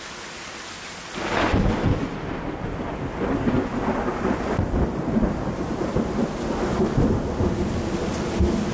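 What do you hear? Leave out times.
Thunder over steady heavy rain.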